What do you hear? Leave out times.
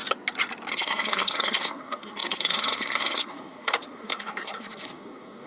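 Clicks and knocks of aluminium stock being handled and set up.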